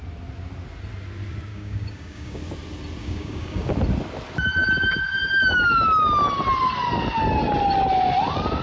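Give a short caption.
Fire apparatus sirens on an emergency response.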